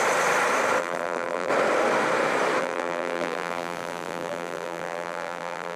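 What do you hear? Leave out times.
Vintage buses' diesel engines running as they pull away and drive along the street, with passing traffic.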